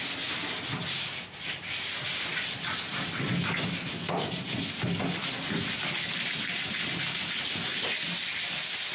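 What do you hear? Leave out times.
Sandpaper being rubbed by hand over the coated floor of a truck bed in quick back-and-forth strokes.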